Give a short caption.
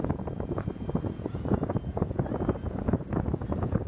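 Wind blowing hard across the microphone, buffeting it in uneven gusts.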